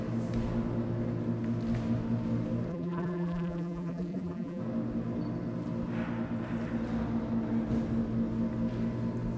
Soundscapes > Indoors
Fan Ventilator Engine - Biennale Exhibition Venice 2025
The sound of the engine of a ventilator fan Sound recorded while visiting Biennale Exhibition in Venice in 2025 Audio Recorder: Zoom H1essential
field-recording, museum, engine, exhibition, fan, ventilator, biennale, rotor, noise, industrial, machine